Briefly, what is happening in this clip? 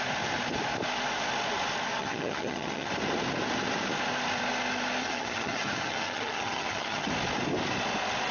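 Backhoe loader's diesel engine running with a steady hum, broken by scattered knocks and clunks.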